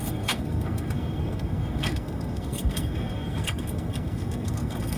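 A few short metallic clicks and clinks as a Master Lock hitch pin lock is fitted and snapped onto the end of a receiver hitch pin, over a steady low rumble.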